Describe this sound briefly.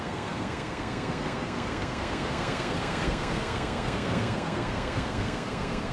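Whitewater rapids rushing in a steady, dense roar, heard close up from a kayak running them, growing gradually louder as the boat moves down into the rapid.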